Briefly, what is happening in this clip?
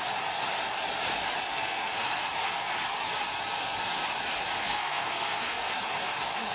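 Hair dryer running steadily on one setting: an even rush of blown air with a faint high whine, constant in level throughout.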